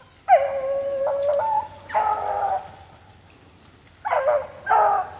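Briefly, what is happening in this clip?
Beagles baying as they run a rabbit's scent trail.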